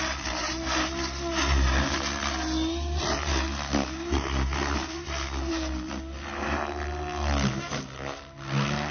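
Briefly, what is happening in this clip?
XLPower Specter NME electric RC helicopter.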